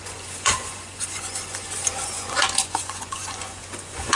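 Handheld paper punch clicking as it cuts the end of a paper tab: one sharp click about two-thirds of a second in, then a few lighter clicks from the paper and tools being handled.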